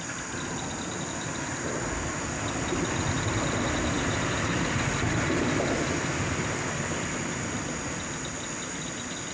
Austin, TX, USA - Under the Bridge
Recorded with a Maranrtz PMD661 and a pair of DPA 4060s
9 August